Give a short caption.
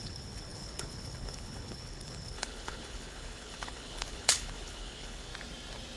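Small wood fire crackling in an open hearth: sparse small pops and snaps.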